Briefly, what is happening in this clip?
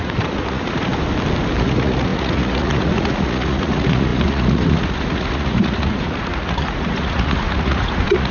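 A small gas canister stove, a cheap copy of the Soto WindMaster, burning steadily under a kettle.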